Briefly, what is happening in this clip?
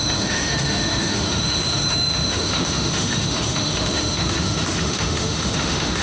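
Single-wall corrugated pipe production line running: a steady high whine over a low machine hum.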